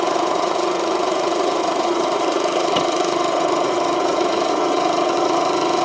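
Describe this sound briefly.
Motor and pump of a powered hydraulic workshop press running steadily, a continuous hum with a whine, while the press is set up to push a cylinder liner into an engine block.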